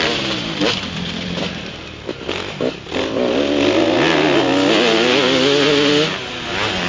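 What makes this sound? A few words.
dirt bike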